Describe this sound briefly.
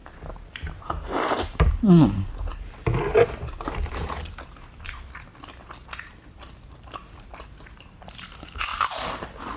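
Close-up chewing and biting of bakso meatballs, with many small wet mouth clicks and a few louder bursts.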